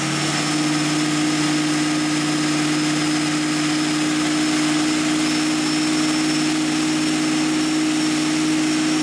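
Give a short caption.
Turbocharged 6.0 L LS2 V8 in a Holden HQ one-tonner running on a chassis dyno.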